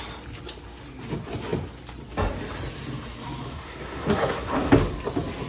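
Kitchen clatter: a metal spoon stirring and knocking in a steel saucepan, with a few sharp knocks, several close together near the end.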